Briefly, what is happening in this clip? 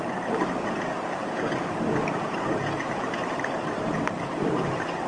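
Water lapping and sloshing against the edge of a thermal bath pool: a steady wash of water noise with small irregular gurgles and a few faint drips.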